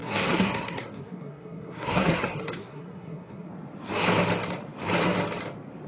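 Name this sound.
sewing machine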